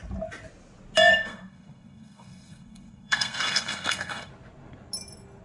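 Kitchen knife cutting peeled cucumber with a few soft clicks, then one loud ringing clink of kitchenware just under a second in. About a second of rustling follows later, and two light clinks near the end.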